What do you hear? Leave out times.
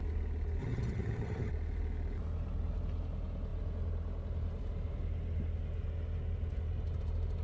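Diesel engines of a JCB 3DX backhoe loader and a Mahindra 475 DI tractor running steadily at work.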